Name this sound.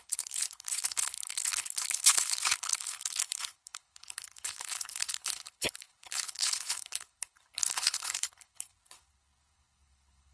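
plastic packaging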